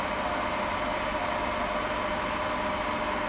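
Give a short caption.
Steady mechanical hum with two steady tones, over a low rumble, and a few faint ticks.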